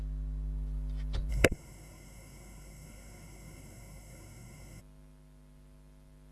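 Steady electrical mains hum in the recording, with a few faint clicks, then one sharp click about a second in. After the click the hum carries on much fainter.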